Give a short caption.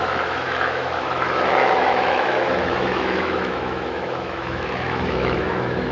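Britten-Norman BN-2A Islander's twin piston engines and propellers droning at takeoff power during the takeoff roll and climb-out.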